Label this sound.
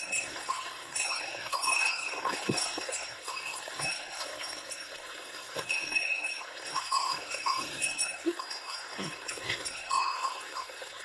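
bell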